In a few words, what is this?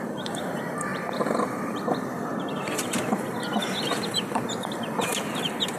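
chicks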